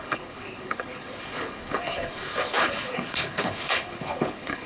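Handling noise: scattered clicks and knocks with a little rustling, the loudest a sharp knock about two and a half seconds in, followed by two more within the next second.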